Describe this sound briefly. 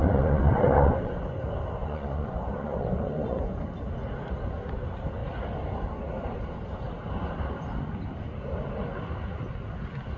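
Distant fighter jet on landing approach, its engines a steady rushing noise.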